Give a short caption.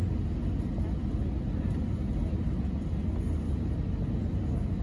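Airbus A320 cabin noise on descent to landing: the steady low rumble of the jet engines and rushing airflow, heard from a window seat over the wing.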